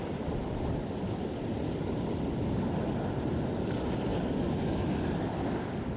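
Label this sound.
ocean waves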